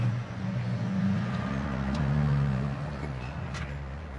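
A vehicle engine running, its low drone shifting in pitch and easing off after about three seconds, with a couple of faint light clicks.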